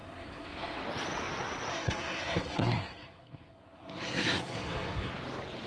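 Wind and light surf hissing steadily on the microphone, broken by two sharp knocks about a second apart near the middle, followed by a brief muffled drop in the sound.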